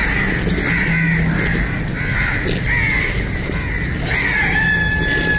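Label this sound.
crow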